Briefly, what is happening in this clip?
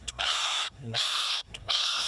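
A trapped green parakeet screeching over and over as it is grabbed by hand.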